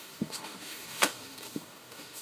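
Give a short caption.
Paper and card being handled and pressed into place on a desk: a few faint, scattered taps and light rustles.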